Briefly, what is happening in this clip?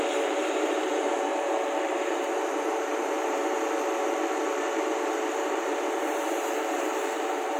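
Truck-mounted disinfectant mist cannon running: its large fan blowing a steady rush of air with a constant hum of several tones.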